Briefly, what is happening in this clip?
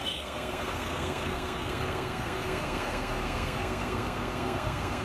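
Volvo B9R coach's diesel engine running as the bus pulls away, over a steady wash of highway traffic.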